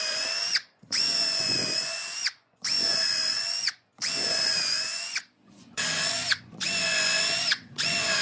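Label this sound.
drill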